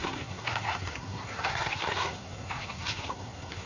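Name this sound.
footsteps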